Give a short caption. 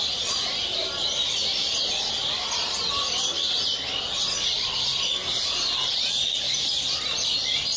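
A dense chorus of many birds chirping together: an unbroken tangle of quick, high-pitched chirps, with a few lower calls mixed in.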